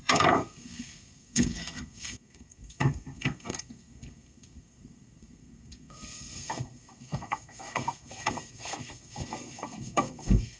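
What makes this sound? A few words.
wiping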